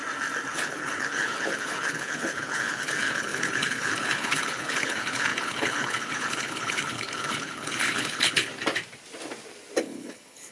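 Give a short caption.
Tri-ang OO gauge model goods train running past close by.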